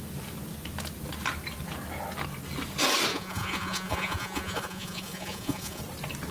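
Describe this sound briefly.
Close-up chewing and mouth sounds of someone eating a seafood boil with their fingers: scattered small smacks and clicks.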